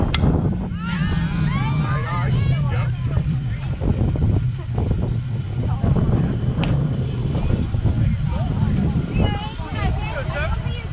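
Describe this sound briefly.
Players and spectators calling out at a softball game.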